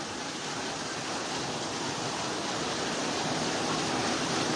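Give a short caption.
Muddy floodwater rushing as a torrent down a street in a flash flood, a steady roar of water that grows gradually louder.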